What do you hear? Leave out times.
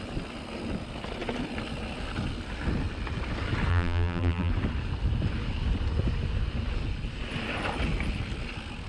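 Mountain bike descending a dirt and gravel trail: tyres rumbling and crunching and the bike rattling over bumps, under heavy wind buffeting on the action camera's microphone.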